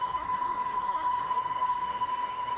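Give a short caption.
Steady, high-pitched broadcast line-up test tone on a news agency's audio feed, held at one even pitch over a light hiss.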